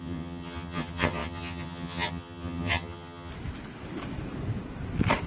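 Knife shredding cabbage on a wooden board: irregular crisp cuts, with a quick run of several strokes near the end.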